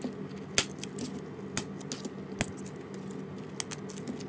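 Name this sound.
plastic bag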